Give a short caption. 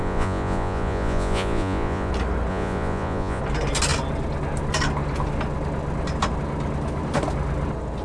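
Fishing boat's engine running steadily, with scattered sharp knocks and clanks over it.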